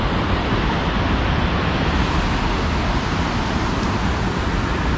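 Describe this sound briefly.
Steady rush of river water flowing over a low dam, with wind rumbling on the microphone.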